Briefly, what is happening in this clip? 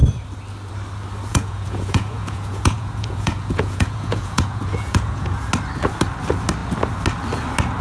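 A light football being juggled on the knees.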